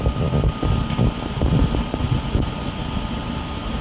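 Low, uneven rumble and small knocks of a hand-held phone being moved, with one sharp click about two and a half seconds in and a faint steady high whine underneath.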